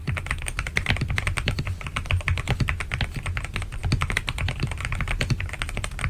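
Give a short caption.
Fast typing on a GMK67 mechanical keyboard fitted with Gateron G Pro 2.0 Yellow linear switches, PBT XDA keycaps and a foam-filled, tape-modded case.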